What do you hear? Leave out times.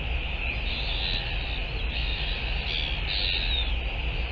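A busy seabird colony: many birds calling over one another in short, chattering, squawking calls, over a steady low rumble.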